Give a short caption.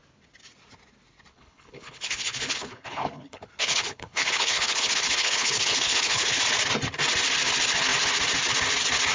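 Sandpaper rubbed by hand over the painted steel of a shashlik maker's panel, sanding off the old paint.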